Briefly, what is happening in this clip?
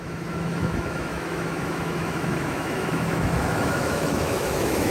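Cars driving through floodwater on a road, tyres swishing through the water.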